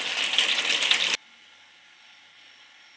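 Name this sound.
rain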